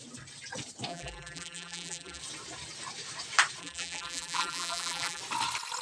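Water running from a hose into a washing machine tub as it fills, with scattered clicks and one sharp knock about three and a half seconds in.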